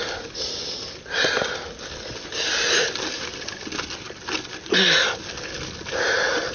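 Mountain biker breathing hard, with strong breaths coming about every second and a half and the loudest about five seconds in.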